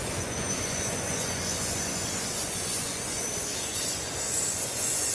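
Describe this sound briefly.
Freight train cars rolling past: a steady rumble and rattle of steel wheels on rail.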